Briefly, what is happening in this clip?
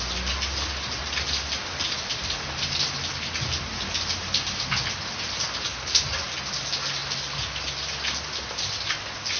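Steady rain falling, a dense hiss of many separate drop hits.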